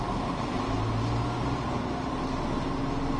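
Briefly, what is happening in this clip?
Diesel railcar of the Shigaraki Kohgen Railway running along the line: steady engine hum and wheel noise on the rails.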